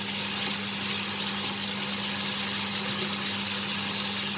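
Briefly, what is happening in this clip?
Smoked bacon, asparagus and carrot sizzling in a hot frying pan while being stir-fried with a wooden spatula, with a few faint scrapes of the spatula against the pan.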